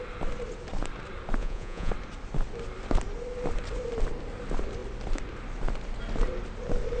Sound effects > Human sounds and actions
250607 06h05 Albi Rue Mariès - Walking to the Cathedral
Subject : Walking towards the cathedral from Rue Mariès in Albi. Date YMD : 2025 06 07 (Saturday). Early morning. Time = 06h05 Location : Albi 81000 Tarn Occitanie France. Hardware : Tascam FR-AV2, Rode NT5 with WS8 windshield. Had a pouch with the recorder, cables up my sleeve and mic in hand. Weather : Grey sky. Little to no wind, comfy temperature. Processing : Trimmed in Audacity. Other edits like filter, denoise etc… In the sound’s metadata. Notes : An early morning sound exploration trip. I heard a traffic light button a few days earlier and wanted to record it in a calmer environment.
81000, Albi, City, Early-morning, FR-AV2, hand-held, handheld, morning, Occitanie, Rode, Saturday, Single-mic-mono, Tarn, Tascam, urbain, walk